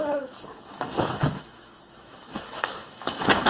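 Brown paper shopping bag rustling and crinkling in short bursts as the animals jostle it, about half a second in and again near the end.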